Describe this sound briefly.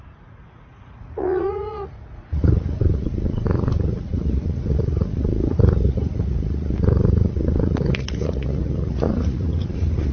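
A domestic cat gives one short meow.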